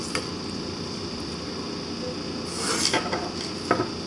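HB pencil drawn along a clear plastic ruler on paper, ruling a grid line: a short scrape about three seconds in, followed by a light click near the end.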